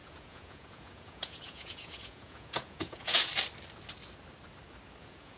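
A hand brushing and sliding across a paper-covered tabletop: a string of papery rubs lasting about three seconds, loudest near the middle.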